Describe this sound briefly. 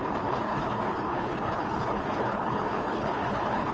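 Loud, steady vehicle running noise, an even drone of engine and road with no distinct impact.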